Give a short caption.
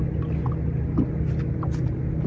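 Lake water lapping and slapping against the hull of a bass boat, under a steady low hum.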